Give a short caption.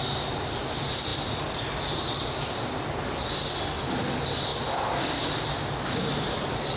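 Indoor elephant-house ambience: a steady low hum and hiss.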